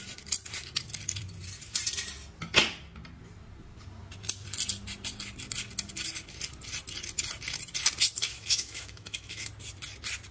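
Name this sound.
scissors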